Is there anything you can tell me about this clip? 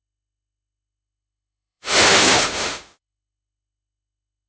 walking slipper fabric rhythm
hiking with slippery fabric coat
clothing, fabric, polyester, rhythmic, slippery